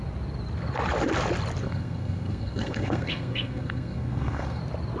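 A hooked carp splashing at the water's surface during the fight: one short burst of splashing about half a second in, then only faint small splashes.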